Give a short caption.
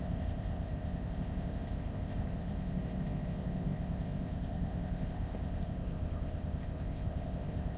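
Bosch Serie 6 front-loading washing machine spinning its drum fast: a steady low hum that grows louder through the spin.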